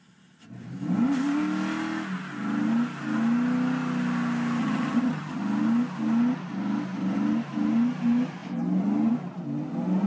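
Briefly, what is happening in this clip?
A 1997 Ford Mustang GT's 4.6-litre V8 with a dual Mac exhaust rumbles at low revs with a couple of short swells.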